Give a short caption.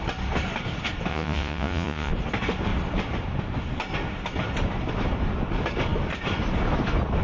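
Wheels of a moving passenger coach on the rails, with a steady rumble and a running clickety-clack of wheel clicks over rail joints and points, heard from the coach's open window.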